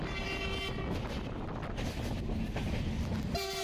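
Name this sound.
train horn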